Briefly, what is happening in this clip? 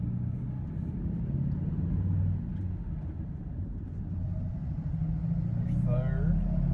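Ford F-350 Super Duty's 6.8-litre Triton V10 engine pulling the truck up to highway speed, heard from inside the cab as a steady low drone with road noise.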